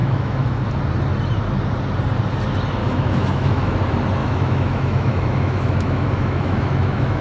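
Steady low hum with an even background rush, like distant city traffic or machinery, and a few faint ticks. No cockatoo calls.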